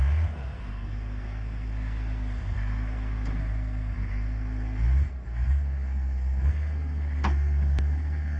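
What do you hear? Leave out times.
John Deere 325 skid steer's diesel engine running steadily.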